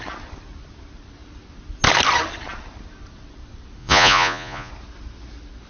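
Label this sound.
pistol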